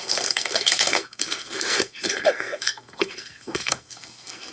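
Foil wrapper of a Pokémon TCG booster pack crinkling and rustling as it is opened by hand, then the cards are handled, with scattered small clicks. The loudest crinkle comes about a second in.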